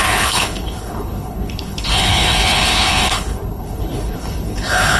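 Electric hair clipper buzzing in short runs as it is switched on and off: it cuts off about half a second in, runs again for about a second and a half from the two-second mark, stops with a click, and starts up once more near the end.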